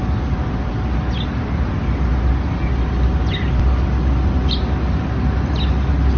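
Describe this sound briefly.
Birds chirping now and then, in short scattered calls, over a steady low rumble that slowly grows louder.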